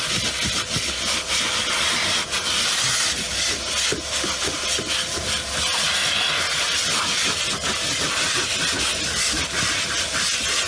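Vacuum cleaner running steadily with a faint constant whine, its nozzle rubbing and scraping over boot carpet with frequent small clicks.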